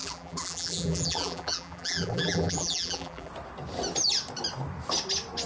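Squeaker in a rubber dental chew toy squeaking again and again as a Rottweiler bites down on it: clusters of short, high squeaks that bend in pitch.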